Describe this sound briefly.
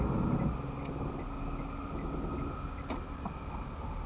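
Car engine running, heard from inside the cabin.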